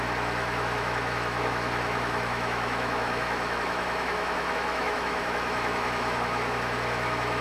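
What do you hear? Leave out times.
Engine lathe running steadily while a boring bar cuts inside the bore of the spinning workpiece: a constant machine hum with several steady tones.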